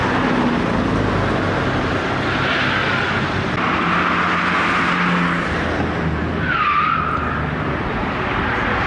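City street traffic: cars driving past one after another, each swelling and fading as it goes by. There is a brief squeal about six and a half seconds in.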